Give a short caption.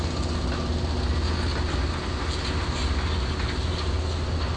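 Construction machinery running with a steady low drone while concrete is being placed on a roof.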